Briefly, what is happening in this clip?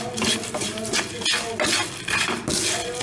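Whole spices being stirred in a metal frying pan as they fry: a steady run of irregular scrapes and rattles of seeds and utensil against the pan.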